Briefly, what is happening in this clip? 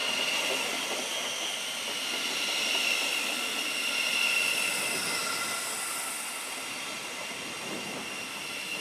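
Thameslink Class 700 electric multiple unit passing along the platform, wheels running on the rails, with a steady high-pitched whine held throughout; the sound swells and eases several times as the carriages go by.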